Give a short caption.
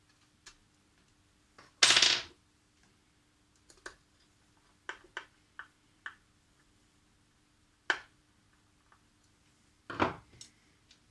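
Scattered clicks, taps and rustles of hands working inside the open metal chassis of an ICOM IC-756 Pro III transceiver, refitting a board and pushing cable connectors home. There are three louder knocks or scrapes.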